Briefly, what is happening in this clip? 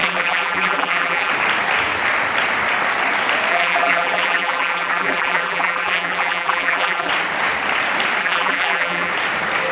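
Audience applauding steadily with dense clapping.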